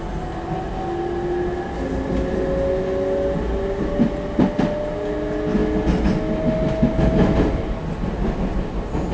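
Meitetsu 3700 series electric train heard from inside the passenger car: the GTO-VVVF traction inverter whines in several tones that climb in pitch in steps as the train accelerates, then stop about seven and a half seconds in. Underneath are the steady rumble of the wheels and the clack of rail joints.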